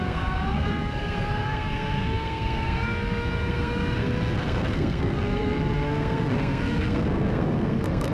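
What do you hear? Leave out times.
Yamaha YZF-R6 inline-four engine pulling under throttle while riding.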